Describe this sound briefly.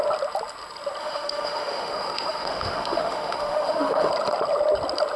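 Muffled water noise heard from a camera filming underwater.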